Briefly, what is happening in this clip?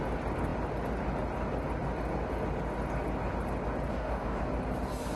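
Heavy machinery running steadily, a continuous low mechanical drone with a fine even pulse underneath, as from the crane barge's engine.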